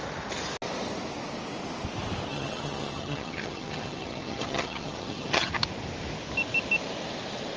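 Surf washing onto a pebble beach, a steady rushing noise. A few sharp clicks come about five and a half seconds in, and three short high beeps near the end.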